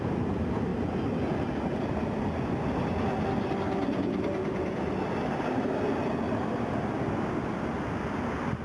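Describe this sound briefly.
Train passing close by: an electric locomotive hauling a string of electric multiple-unit cars.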